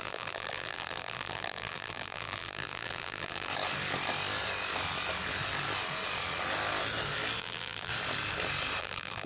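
Electric toothbrush running steadily, its brush head scrubbing battery-leak residue out of the plastic battery compartment of a minidisc player, with a few light clicks as it knocks against the plastic.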